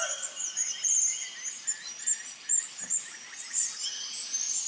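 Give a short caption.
Morning bird chorus: many small birds chirping and twittering, with dense, high-pitched calls overlapping throughout.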